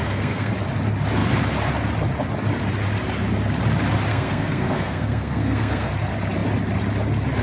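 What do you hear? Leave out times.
Boat under way: its engine is running with a steady low hum under the rush of water along the hull and wind buffeting the microphone.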